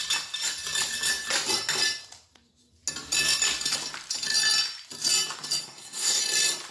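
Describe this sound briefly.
A small metal tool scraping and chipping the rough burr off the edge of a concrete slab: fast gritty scraping with metallic clinks.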